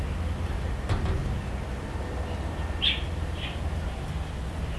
杉福村, Hsiao Liouciou Island - In the old house
Birds singing, In the old house
Zoom H2n MS +XY
Pingtung County, Taiwan